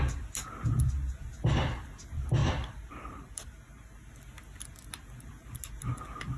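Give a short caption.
Lock pick and tension wrench working the pin tumblers of a cheap padlock, picked one pin at a time.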